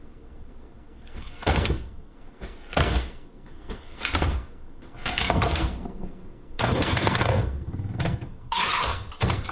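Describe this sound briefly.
Homemade chain-reaction contraption of wood, metal and kitchen objects running.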